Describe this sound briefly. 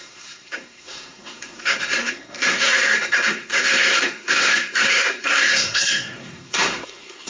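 Hand scraping or rubbing on metal parts in quick repeated strokes, coming in three spells with short pauses between, with a faint ring under the strokes and sharp clinks here and there.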